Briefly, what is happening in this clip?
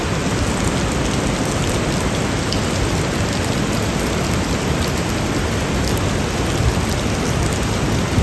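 Steady roar of a glacial mountain torrent.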